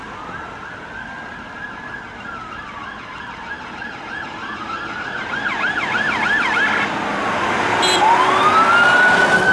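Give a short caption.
Police car sirens wailing in slow rising and falling sweeps.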